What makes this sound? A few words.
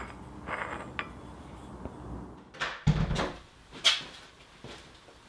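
metal clink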